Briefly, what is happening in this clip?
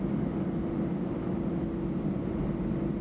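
Cabin noise of an Airbus A318-111 taxiing: the CFM56 engines at idle with a steady hum and one held tone, heard from inside the cabin.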